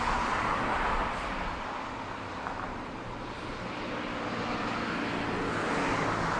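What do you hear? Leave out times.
Tram running along its track: a steady rolling noise of wheels on the rails that swells and eases several times.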